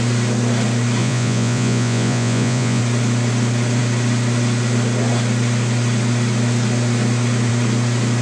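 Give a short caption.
Whirlpool Heavy Duty Super Capacity top-loading washing machine running: a steady, loud motor hum with a whirring wash noise over it, unchanging throughout.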